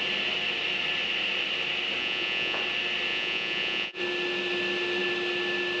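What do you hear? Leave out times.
Table saw with a dado blade running with a steady whine while cutting spline slots into the mitered corners of a cherry picture frame held in a jig.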